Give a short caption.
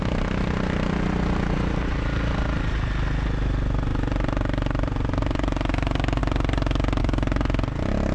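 Honda CRF250 Rally's single-cylinder engine running under way on a gravel road, heard from right on the bike. Its pitch shifts up and down several times as the engine speed changes.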